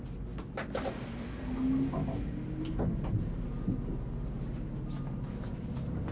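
Interior of a Hankyu 7000 series car with no motor sound: a few sharp clicks and knocks, and a hiss of air starting about a second in and lasting about a second, over a low steady rumble.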